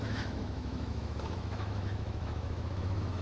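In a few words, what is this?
motorcycle engine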